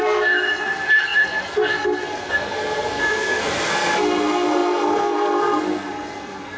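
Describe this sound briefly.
Amtrak passenger train's locomotive horn sounding a series of long and short blasts, the warning pattern for a grade crossing, as the train approaches and passes.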